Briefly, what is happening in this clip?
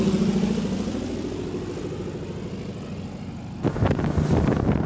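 Single-engine propeller floatplane passing overhead, its engine drone falling in pitch and fading.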